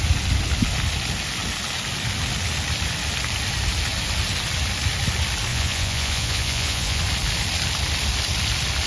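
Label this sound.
ambient noise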